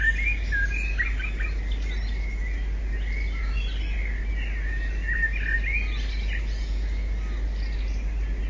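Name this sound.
songbird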